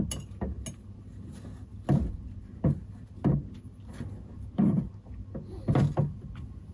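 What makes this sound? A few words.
taps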